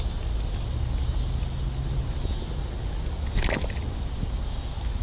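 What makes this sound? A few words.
ambience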